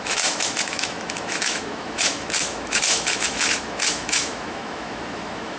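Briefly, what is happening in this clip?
Plastic layers of a QiYi Warrior W 3x3 speed cube clicking as they are turned by hand: a couple of single turns.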